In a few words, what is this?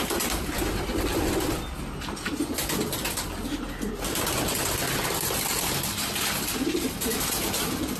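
pigeon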